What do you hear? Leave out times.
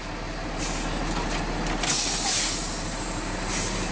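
Tractor-trailer engine running steadily as the truck creeps forward at walking pace for a service brake test, with a few short hisses of air from the air brakes.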